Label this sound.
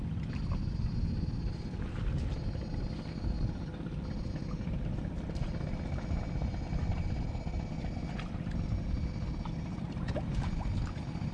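fish shocker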